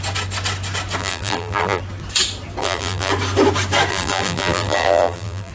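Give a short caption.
Hand hacksaw cutting through a thin wooden strip with quick back-and-forth rasping strokes, with a couple of sharper knocks along the way.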